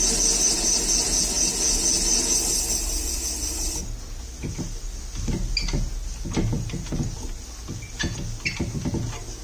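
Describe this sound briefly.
Rapid, repeated high-pitched squeaking from the wooden handle on the hand-turned flywheel of an antique burin fixe watchmaker's lathe as it spins.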